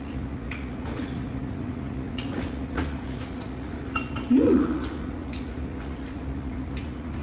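Room tone with a steady low hum and scattered light clicks of dishes and movement, broken about four seconds in by one short rising-and-falling vocal exclamation.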